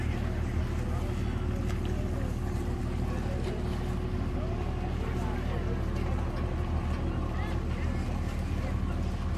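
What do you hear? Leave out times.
Boat engine running steadily with an even low hum, with indistinct voices talking in the background.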